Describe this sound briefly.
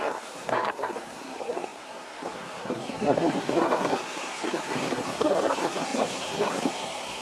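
Double-decker tour bus engine running close by, with people talking in the background.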